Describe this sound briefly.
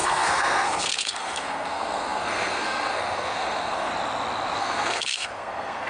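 Steady rushing of a fast-flowing river's current over shallows.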